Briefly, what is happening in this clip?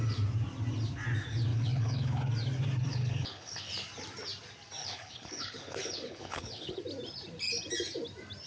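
Birds chirping rapidly in short high calls.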